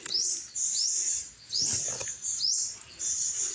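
A high-pitched animal call repeated about every three-quarters of a second, each chirp sweeping sharply up and then holding. Dry leaf litter rustles and crunches underfoot about one and a half seconds in.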